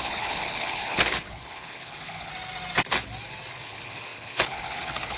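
Power tool motor running in short repeated runs of about a second and a half, a sharp click between each run. Its whine rises at the start of each run and then sags slightly in pitch.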